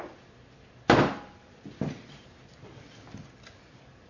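A few knocks and thumps as plastic soap-batter buckets are handled and set down on a stainless steel worktable, the loudest about a second in.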